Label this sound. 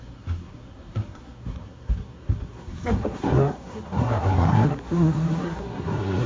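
balloon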